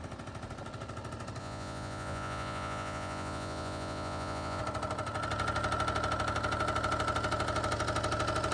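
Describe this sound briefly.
Honda Gyro's 49cc two-stroke engine running: a few revving blips, two stretches held at high revs with a short dip between.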